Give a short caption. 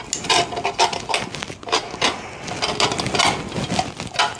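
Metal parts of a motorcycle headlamp assembly clinking, tapping and rattling as the headlight is handled and worked into its housing, in bursts of clicks with short pauses between.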